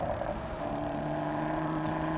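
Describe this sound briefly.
BMW M340i's 3.0-litre turbocharged inline-six running through an Fi valvetronic performance exhaust, accelerating steadily.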